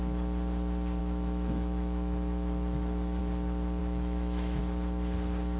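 Steady electrical mains hum, a low buzz with a stack of evenly spaced overtones, over a faint hiss and with nothing else over it.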